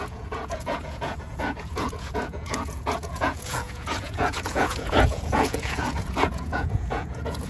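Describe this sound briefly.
German Shepherd panting while tugging on a rope ball toy, with many small knocks and scuffs from the tug throughout.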